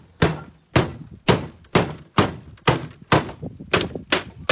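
Claw hammer striking wooden boards, a steady run of about eleven blows at roughly two a second.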